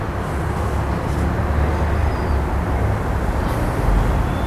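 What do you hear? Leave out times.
Low, steady engine rumble, even in pitch and slowly growing louder.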